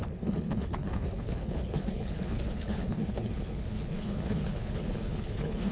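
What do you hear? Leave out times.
Steady low rumble of wind buffeting the microphone of a camera on a moving road bike.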